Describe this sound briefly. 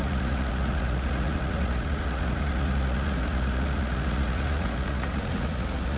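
New Holland backhoe loader's diesel engine running steadily at low revs while the machine moves slowly over gravel, with a few brief knocks.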